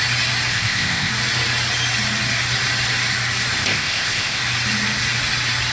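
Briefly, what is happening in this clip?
Steady low hum with an even hiss, the sound of a small machine or electrical hum running in a room.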